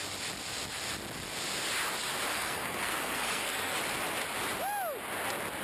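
Heavy wind buffeting the camera microphone during a tandem parachute descent under an open canopy. About five seconds in there is a short vocal whoop that rises and then falls in pitch.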